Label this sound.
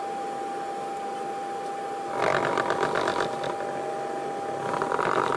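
homemade speaker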